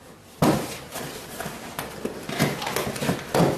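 A small cardboard box being opened by hand: a sudden loud cardboard sound about half a second in, then irregular rustling and clicks of the flaps and packaging, with another sharp knock near the end.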